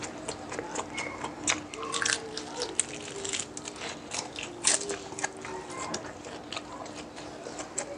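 Close-up eating sounds: crisp deep-fried pork mesentery (chicharon bulaklak) crunching in irregular bites, with wet chewing between them. The crunches come at uneven intervals, a few sharper and louder than the rest.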